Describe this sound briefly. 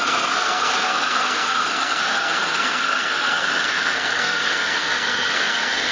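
Volkswagen Golf 6 1.4 TSI turbocharged four-cylinder engine pulling under load on a chassis dynamometer during a power measurement run.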